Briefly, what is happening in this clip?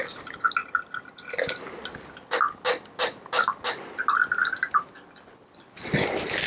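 A shaken cocktail is double-strained from a metal shaker through a fine mesh strainer into a glass: the liquid trickles and drips into the glass.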